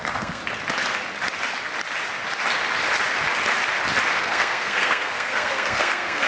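Large stadium crowd applauding, a dense patter of many hands clapping that swells about two and a half seconds in and keeps going.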